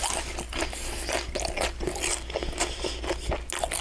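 A person chewing Chinese takeout food close to the microphone: a busy run of short, irregular mouth clicks, with a sharper click near the end.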